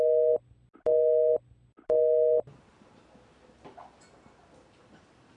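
Telephone busy tone after a call is hung up: three half-second beeps of a steady two-note tone, about one a second. After the third beep only faint room tone remains.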